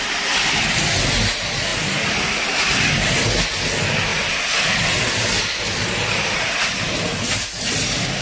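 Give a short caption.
Carpet-cleaning extraction wand working a carpet.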